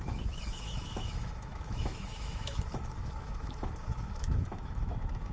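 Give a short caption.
Boat motor running slowly with a low, steady rumble, and water splashing against the hull.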